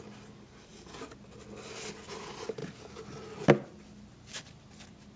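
Foam insert and cardboard packaging being handled and lifted out of a box: soft rubbing and scraping with small clicks, and one sharp knock about three seconds in, the loudest sound.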